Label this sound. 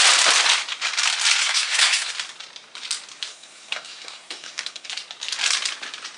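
plastic bag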